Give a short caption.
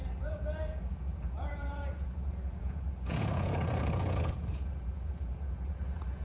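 Heavy construction machinery's diesel engine running with a steady low rumble.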